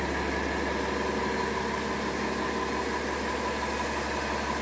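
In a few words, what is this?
diesel engine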